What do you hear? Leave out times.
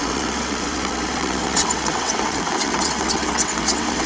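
Komatsu PC78US mini excavator's diesel engine running steadily under load while it digs, with scattered sharp knocks and clatter from the bucket working broken rock.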